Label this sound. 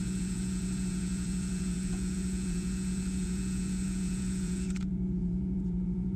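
drill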